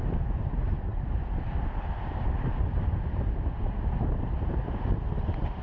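Wind buffeting an action camera's microphone on a moving bicycle: a steady, loud low rumble of riding noise.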